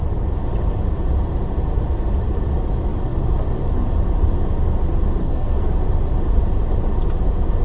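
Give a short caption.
Steady low rumble of a car idling, heard from inside its cabin while it stands in stopped traffic.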